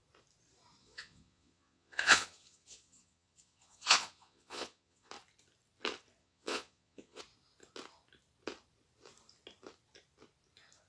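Biting into a lump of dry edible chalk and chewing it. Two loud, crisp bites come about two and four seconds in, then a steady run of crunches, roughly one and a half a second, that grow fainter toward the end.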